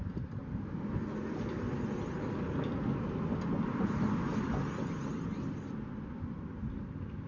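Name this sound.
whetstone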